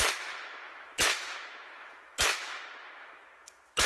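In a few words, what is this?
carbine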